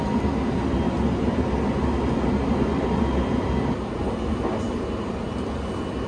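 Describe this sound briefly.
Steady low rumble of the Sunrise Express sleeper train running, heard from inside a sleeper car, with a few sharp clicks scattered through it.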